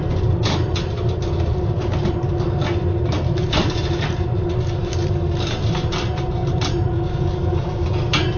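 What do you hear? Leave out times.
Metal return-air filter grille being handled and latched, with repeated clicks and rattles and keys jangling.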